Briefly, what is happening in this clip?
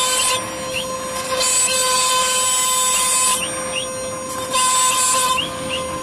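CNC router spindle cutting a jali pattern into a wooden board: a steady high whine.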